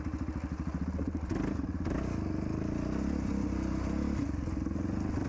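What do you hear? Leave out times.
Yamaha Raptor 700 quad's single-cylinder four-stroke engine running hard, its pitch rising and falling as the throttle opens and closes, with occasional knocks.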